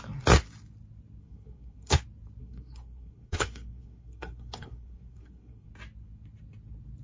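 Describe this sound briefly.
Tear strip of a cardboard mailer envelope being pulled open.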